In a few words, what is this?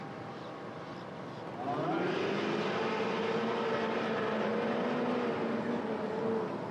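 car engine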